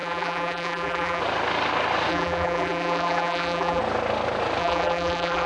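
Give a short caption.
Eurocopter EC135 police helicopter circling overhead: its twin-turbine engines and rotor run steadily.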